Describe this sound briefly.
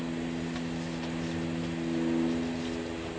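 A steady engine or motor drone.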